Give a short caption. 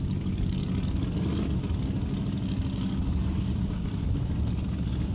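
Formula off-road (torfæra) competition car's engine revving hard over and over.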